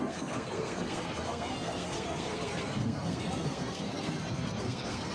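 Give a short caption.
Storm wind blowing hard across the microphone, a steady rushing noise, with choppy sea waves washing underneath.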